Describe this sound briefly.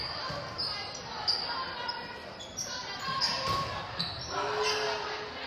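Volleyball rally on an indoor hardwood court: the ball is struck by hand and thuds off arms and the floor several times, with brief sneaker squeaks on the court. Players call out and spectators talk, echoing in the large gym.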